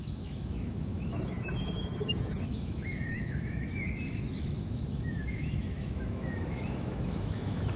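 Outdoor ambience of birds chirping over a steady low background noise. A rapid, evenly pulsed high-pitched trill of about nine pulses a second sounds for just over a second, around one and a half seconds in.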